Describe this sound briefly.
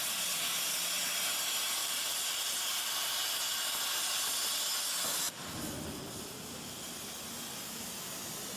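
High-power CNC plasma torch cutting 25 mm carbon steel plate: a soft hiss.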